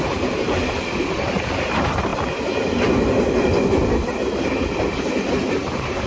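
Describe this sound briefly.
Empty steel-wagon freight train rolling past at close range, the wagons' wheels clattering over the rail joints in a loud, steady run.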